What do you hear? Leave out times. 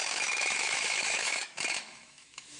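Impact gun spinning the 30 mm twelve-point front axle nut off the wheel hub.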